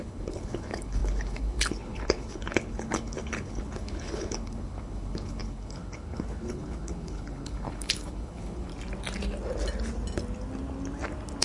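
Close-up chewing and biting sounds of a person eating a boiled Georgian khinkali dumpling, with scattered sharp mouth clicks.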